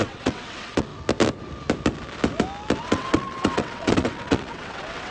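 Fireworks going off: a quick, irregular string of sharp bangs and cracks that stops about a second before the end.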